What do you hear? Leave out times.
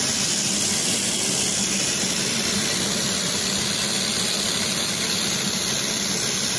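A 3 kW handheld fiber laser welder with wire feed welding steel: a steady high-pitched hiss from the weld, over a faint low hum.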